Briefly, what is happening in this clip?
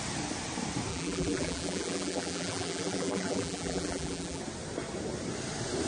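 Water gushing from a sheared-off fire hydrant: a steady, loud rushing spray, with a few faint sharp knocks.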